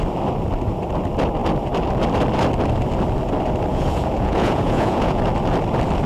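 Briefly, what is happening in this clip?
Wind buffeting the microphone of a camera on a moving motorcycle.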